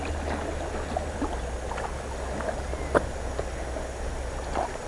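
Water lapping and splashing against an inflatable raft on a river, with scattered small splashes and a sharper knock about three seconds in, over a low steady rumble.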